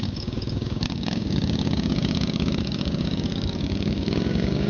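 Dirt bike engine running close by, getting louder about one and a half seconds in as the bike moves off. A few sharp clicks come in the first second and a half.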